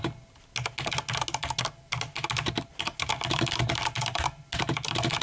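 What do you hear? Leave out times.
Corsair K95 RGB Platinum XT mechanical gaming keyboard being typed on fast with both hands.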